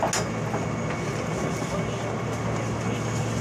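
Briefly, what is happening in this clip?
Seoul Subway Line 2 train slowing into a station, heard from inside the car: a steady rumble of wheels and running gear over a low hum.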